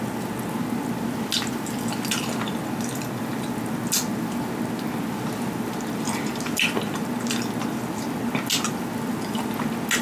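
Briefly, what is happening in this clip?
Snow crab leg shells being snapped and cracked open by hand: sharp, irregular cracks and clicks, some in quick clusters, as the meat is pulled out.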